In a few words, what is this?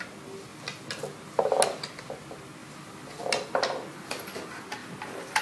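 dog claws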